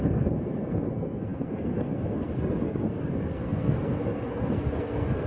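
Diesel locomotive engine running as a passenger train approaches, a steady low rumble, with wind buffeting the microphone.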